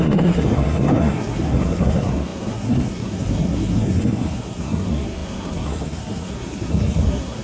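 Strong storm wind and rain, with the gusts rumbling heavily on the microphone. The rumble swells and eases several times, strongest in the first second or so and again about four and seven seconds in.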